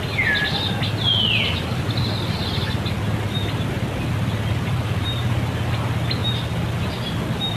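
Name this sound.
animal calls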